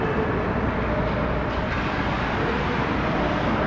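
Steady rumbling hiss of an ice hockey rink in play, with skates scraping the ice near the net.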